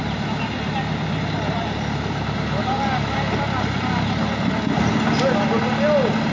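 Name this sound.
off-road vehicle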